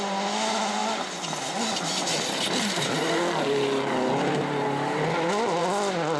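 Citroën C4 WRC rally car's turbocharged four-cylinder engine at full effort on gravel. Its pitch holds high, dips about one and a half seconds in, then climbs and drops repeatedly as the revs rise and fall, over the hiss of tyres on loose gravel.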